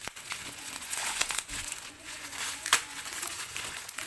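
Plastic packaging crinkling and crackling as a parcel wrapped in plastic and clear tape is handled and unwrapped by hand, with a sharper crackle about three seconds in.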